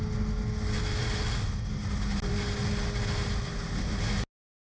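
Motorcycle riding at a steady speed: a steady engine hum under a loud rushing noise. It cuts off abruptly about four and a half seconds in.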